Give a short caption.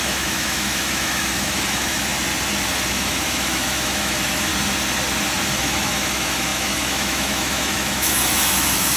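Sawmill machinery running with a steady, dense mechanical noise. It gets louder.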